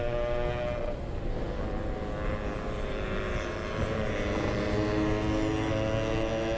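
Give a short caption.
Yamaha RX-King's two-stroke single-cylinder engine under way on the road, its note climbing steadily in pitch, dropping back a few times and climbing again. Wind rumbles over the microphone throughout.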